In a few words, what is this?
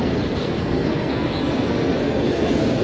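outdoor ambience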